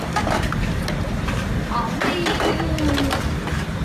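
Hard plastic toy figures clicking and knocking together as they are handled, several sharp clicks with the loudest about two seconds in, over a low steady background hum.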